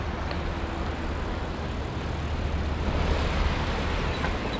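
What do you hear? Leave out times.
Steady wind rumble on the microphone of a camera riding along a paved bike trail, mixed with the rush of riding.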